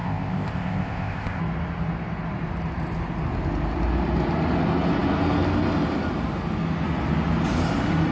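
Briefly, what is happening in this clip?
Heavy road traffic: diesel semi-trucks and pickups pulling away through an intersection, engine notes rising and falling several times as they accelerate, over a steady low rumble.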